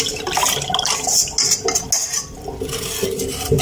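Wire whisk and stainless steel mixing bowl clinking against a metal pan as a cornstarch slurry is poured in and stirred, with a few sharp clinks about one and a half to two seconds in.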